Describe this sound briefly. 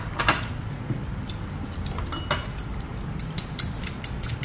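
Scattered light clicks and taps of forks and chopsticks against plates and paper takeout boxes during a meal.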